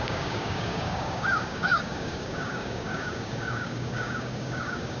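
A bird calling: two louder calls about one and a half seconds in, then a run of fainter, evenly repeated calls, about two to three a second.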